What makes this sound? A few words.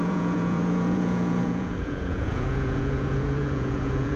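snowmobile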